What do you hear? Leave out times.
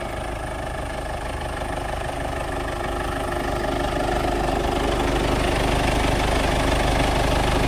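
Kia Sportage 2.0-litre turbo-diesel four-cylinder engine idling steadily with the hood open.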